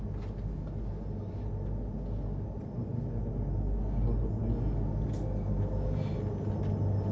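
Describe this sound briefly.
Aerial ropeway gondola heard from inside its cabin while it runs along the cable into a station.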